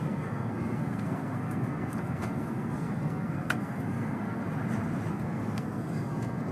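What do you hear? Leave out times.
Steady rumble and rush of an N700-series Shinkansen running at speed, heard inside the passenger cabin.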